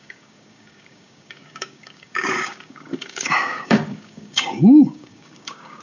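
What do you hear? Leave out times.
Drink sucked up through a straw.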